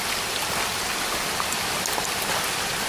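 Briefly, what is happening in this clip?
A chainsaw running at high speed.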